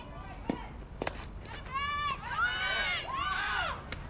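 A pitched softball pops into the catcher's mitt with a sharp snap about a second in. From about two seconds on, girls' high-pitched voices yell and cheer from the field and dugout.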